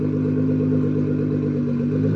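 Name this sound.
car engine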